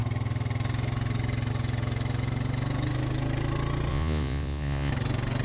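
A farm vehicle's engine running steadily as the vehicle drives along, a loud even low hum.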